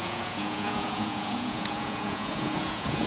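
Small homemade wind turbine's carved wooden prop spinning freewheeling, with no load on its alternator: a steady whir with a low hum that wavers in pitch. The prop's unsharpened trailing edges and square tips make it run noisy.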